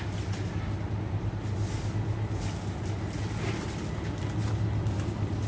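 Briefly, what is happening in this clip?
Steady low hum of a supermarket's background machinery, such as its chiller cabinets, with a few faint clicks and rustles.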